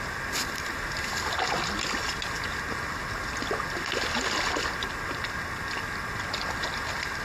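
A hooked rainbow trout splashing at the water's edge as it is landed by hand. A few short splashes and clicks sound over a steady background hiss.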